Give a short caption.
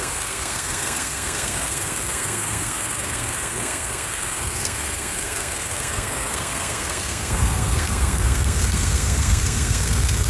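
Insects droning steadily in a high, even tone, with a few short sharp clicks.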